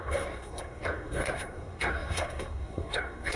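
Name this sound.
oil filter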